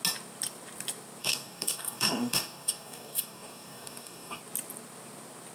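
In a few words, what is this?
cutlery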